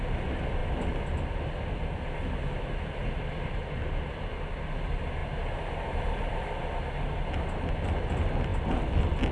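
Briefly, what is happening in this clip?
Passenger train running along the track, heard from inside the carriage.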